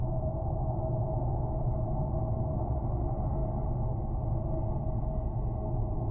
Recorded with LOM contact mics. Traffic jam makes the bridge vibrate constantly producing low frequencies and harmonics.
Zuid-Holland, Nederland, 2 August 2021